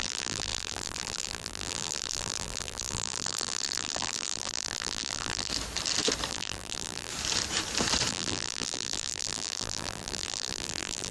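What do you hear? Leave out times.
Rustling and crinkling close to the microphone.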